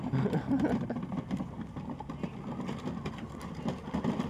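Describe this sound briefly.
Ride-on toy truck converted to RC, driven by a 2150kv brushless electric motor through its gear drive, running across grass. The motor and drivetrain whir unevenly as the throttle changes, with tyres rustling over the lawn.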